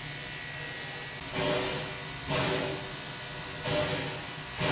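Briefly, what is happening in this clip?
Queensland Railways C17 class steam locomotive standing in steam.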